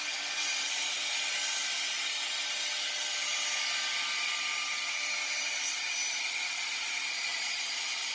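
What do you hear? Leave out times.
M1325K3 CNC router's spindle routing mortise slots into a wood-grain panel, with its dust extraction running: a steady, even whir with a few faint steady tones.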